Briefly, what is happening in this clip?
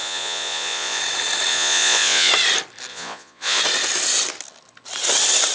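LEGO Technic 8275 bulldozer's electric motors and plastic gear trains whining as it is driven by remote control, in about nine runs that start and stop abruptly, the pitch dipping in places.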